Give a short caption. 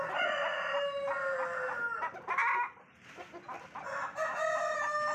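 Chickens in a pen: roosters crowing several times, with clucking in between.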